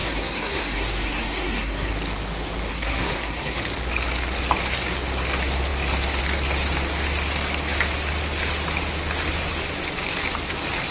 Fuxing Rd., 福興村 - Waterwheel
Waterwheel, Traffic Sound
Hualien County, Taiwan, 28 August 2014, ~08:00